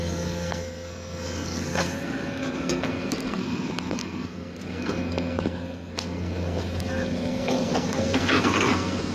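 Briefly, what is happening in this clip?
Heavy construction machine's diesel engine running at a steady pitch, with scattered sharp knocks and clanks.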